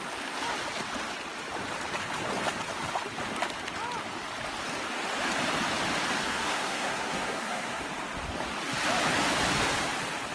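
Small waves lapping and breaking in shallow surf, with wind on the microphone; the wash swells and is loudest about nine seconds in as a wave breaks close by.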